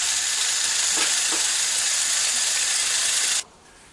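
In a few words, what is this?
toy motor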